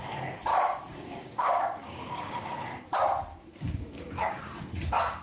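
French bulldog barking repeatedly, a short bark roughly once a second.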